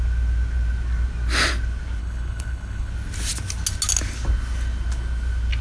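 Tape being handled and torn: a soft rustle about one and a half seconds in, then a short burst of crackles and clicks around three and a half to four seconds. Underneath, a steady low hum and a faint steady high tone.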